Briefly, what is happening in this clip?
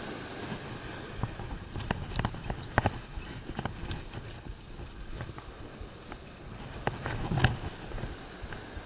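Surf and wind noise on the microphone, broken by bursts of rapid clicks and knocks as a Penn Squidder conventional surf reel and rod are handled and worked. The knocking is loudest and densest.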